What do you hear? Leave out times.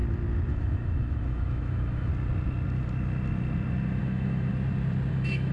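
Small motorcycle's engine running steadily at cruising speed, with road noise.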